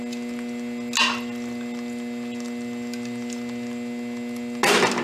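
Steady electrical hum with two sharp clinks of kitchen utensils, one about half a second in and a louder one near the end.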